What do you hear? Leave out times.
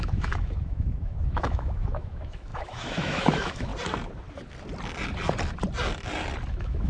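Wind buffeting the microphone and water slapping against a jet ski's hull.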